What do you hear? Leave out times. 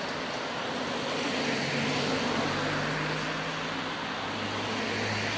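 Road traffic.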